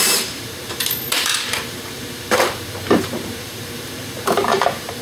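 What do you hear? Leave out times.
Hand tools and metal parts clicking and rattling as the last screw and the chaincase cover of a snowmobile are worked loose, in short clusters of clicks.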